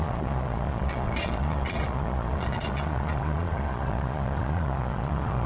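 About five light, glassy clinks between a half and two and a half seconds in, like small hard objects tapping together, over a steady low rumble.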